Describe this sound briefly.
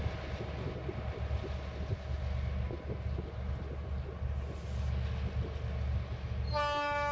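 ALCO RSD-16 diesel locomotive running.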